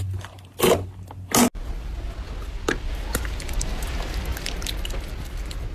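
Hands squeezing and stretching thick slime: wet squelches and crackling pops, the two loudest about a half and one and a half seconds in. After that a quieter hiss with a few faint sticky clicks as hands press and rub slime.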